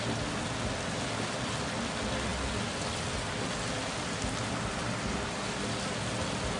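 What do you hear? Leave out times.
Eggplant, mushroom and meat sauce sizzling in a frying pan on the stove, a steady hiss with a few small pops.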